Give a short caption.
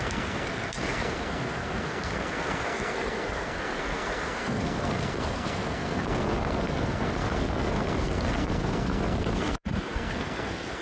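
Storm wind rushing through the trees with rain, a steady noise.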